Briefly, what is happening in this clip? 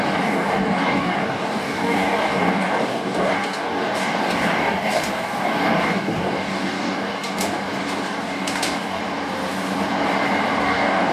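Steady running noise heard inside a Sanyo Electric Railway 5000 series train car at speed: wheels rumbling on the rails, with occasional sharp clicks.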